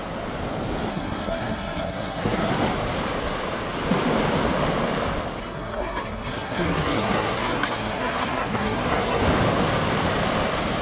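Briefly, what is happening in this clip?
Sea surf breaking and washing up a sandy beach, rising and falling in uneven swells, with wind buffeting the microphone.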